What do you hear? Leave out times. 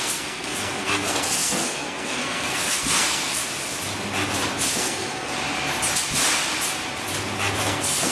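Automatic rebar mesh welding machine running.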